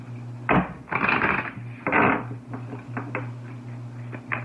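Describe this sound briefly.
A deck of oracle cards being shuffled by hand.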